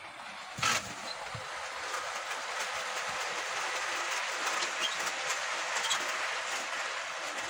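Model train running past close by on its track: a steady rolling whirr of wheels and motor that swells as it nears and eases slightly, with small clicks from the rail joints. A single sharp knock about half a second in.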